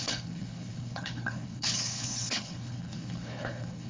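Propane gas hissing in two short spurts at an airsoft pistol magazine's fill valve, each cut off by a sharp click, with a few light clicks between. The magazine has been filled a little too much, so it releases a lot of gas.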